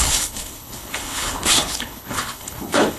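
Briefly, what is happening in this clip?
Plastic shrink wrap being torn and crinkled off a sealed trading-card hobby box, in short scattered rips.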